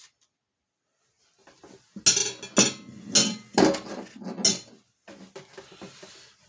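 Metal butter knife knocking and clinking against a ceramic plate while margarine is sliced and the knife is laid down: about five sharp knocks over a couple of seconds, then softer clatter.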